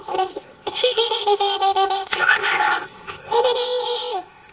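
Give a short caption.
Two babies laughing and squealing.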